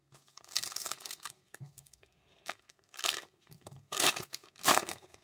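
Foil trading-card pack wrapper being torn open and crinkled by hand: a longer tear about half a second in, then three short, sharp crinkles.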